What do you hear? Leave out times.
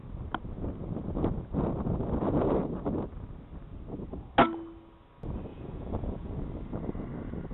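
Wind buffeting the microphone in gusts.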